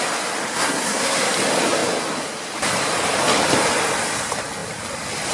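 Ocean surf breaking and washing up a beach, a steady rush that swells and eases a few times.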